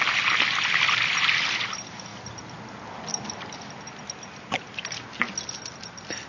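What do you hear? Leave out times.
Water spurting from a sump pump's discharge onto the wet pavement of a street gutter.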